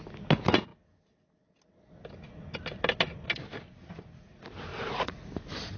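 Scattered sharp clicks and rustling handling noise from an Ethernet cable being plugged into a Cisco access point while its mode button is held down. About a second in, the sound drops to a second of total silence, then the clicking and rustling resume.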